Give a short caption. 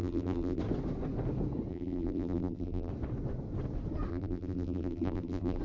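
Wind buffeting the microphone of an onboard camera on a moving snowmobile-style roller coaster train, with the rumble of the ride running underneath.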